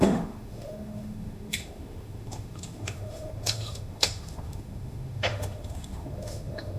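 A person chewing a mouthful of bamboo-shoot curry and sticky rice, with short wet mouth clicks and smacks every second or so.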